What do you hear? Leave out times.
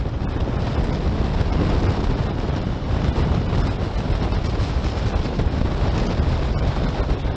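Wind rush and engine noise of a motorcycle riding along, as picked up by a camera mounted on the bike, heaviest in the low rumble.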